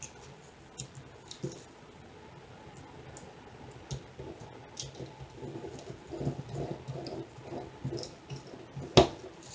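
Light clicks and taps of clear acrylic pieces being handled and fitted together while assembling a coaster holder, with one louder click near the end.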